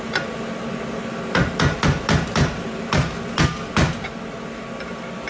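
Hammer striking a steel punch held against a differential part clamped in a vise, driving out a stubborn piece. Eight sharp metal strikes at an uneven pace, starting about one and a half seconds in and lasting about two and a half seconds.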